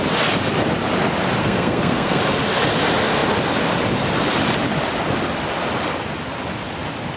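Wind buffeting the microphone, a steady rushing noise that eases a little near the end, over the wash of choppy river water.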